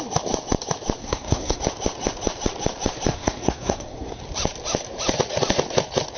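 Airsoft rifles firing: a rapid, fairly even string of sharp clacking shots about six a second, turning in the second half into uneven, overlapping shots from several guns.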